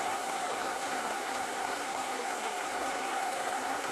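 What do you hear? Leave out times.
EGO 56-volt brushless 16-inch battery chainsaw cutting through a thick wet oak log: a steady high motor whine over the rasp of the chain in the wood, its pitch sinking slowly as the cut loads the motor.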